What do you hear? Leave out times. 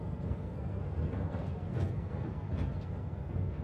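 Freight train of loaded flat wagons rolling past close by over a steel truss railway bridge: a steady heavy rumble with scattered wheel clanks and clicks.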